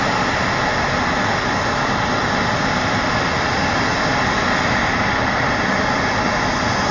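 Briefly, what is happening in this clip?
Airbus A320 airliner on final approach with its landing gear down. Its jet engines make a loud, steady rushing drone with a whine.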